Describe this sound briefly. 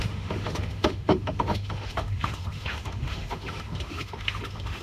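Water sloshing and swirling in a plastic drum as a PVC pipe stirs concentrated hydroponic fertilizer stock A until it dissolves, with scattered knocks and clicks throughout.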